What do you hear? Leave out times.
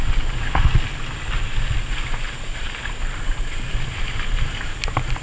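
Mountain bike riding over dirt singletrack, recorded from a camera on the bike: a continuous low rumble of tyres and wind on the microphone, with scattered clicks and rattles as the bike goes over roots and bumps.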